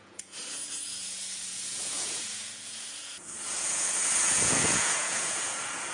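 A fuse hisses for about three seconds. Then a small potassium nitrate and sugar rocket motor in a half-inch PVC casing ignites and burns with a loud rushing hiss for under three seconds, before dropping back to a quieter hiss.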